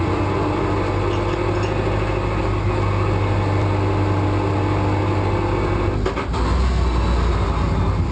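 Race car engine idling steadily, heard inside its stripped cabin. About six seconds in there are a couple of clicks, and the low hum grows a little louder.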